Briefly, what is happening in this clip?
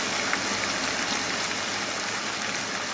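Steady rain falling.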